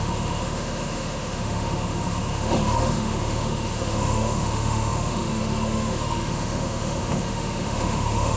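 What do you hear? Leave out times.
Steady sound of a truck engine idling.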